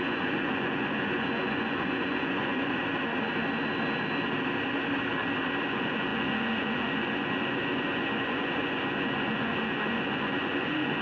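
Prusa i3 3D printer printing: the hotend's cooling fan blows with a steady whooshing hiss close by, under a fainter hum that shifts in pitch as the stepper motors move the print head.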